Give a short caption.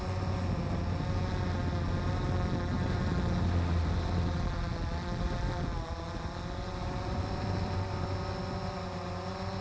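Drone's electric motors and propellers humming steadily, heard from a camera mounted on the drone, the pitch wavering slightly as the motors adjust to hold position.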